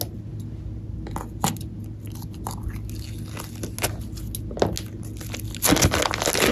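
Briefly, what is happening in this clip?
Glossy slime being squeezed and kneaded by hand, giving a scatter of small sticky clicks and pops. There are two louder, denser runs of clicks.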